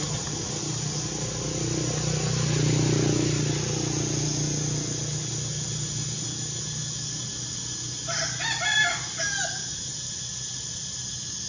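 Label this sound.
rooster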